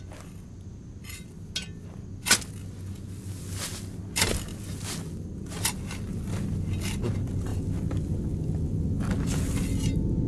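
Digging in dirt and gravel: a string of scrapes and sharp knocks, the loudest about two and a half seconds in. Under it a low drone swells steadily through the second half.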